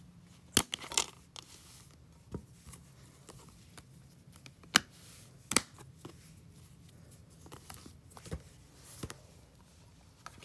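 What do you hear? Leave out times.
Handling of a plastic DVD case and disc: scattered clicks and knocks as the case is opened and the disc is taken off its centre hub, with faint rustling between them.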